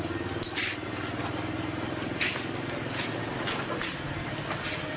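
A small engine running steadily, with a few short, sharp clicks or hisses over it.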